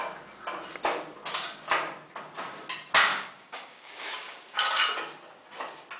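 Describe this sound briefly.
Steel parts of a rendering machine being handled and fitted: irregular metallic clanking, rattling and knocks.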